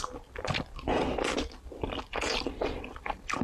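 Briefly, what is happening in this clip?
Close-miked eating sounds from wide, slippery starch noodles in chili oil: steady chewing and slurping, with many quick wet mouth clicks and smacks.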